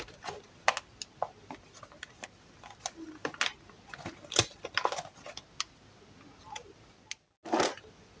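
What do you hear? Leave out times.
Plastic vacuum-sealer bag crinkling and crackling as it is handled, in short irregular bursts.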